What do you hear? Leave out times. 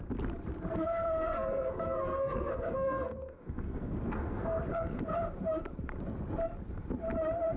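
A mountain bike running fast downhill: wind buffeting the microphone and a steady rumble of tyres and frame rattling over rough trail, with many small knocks.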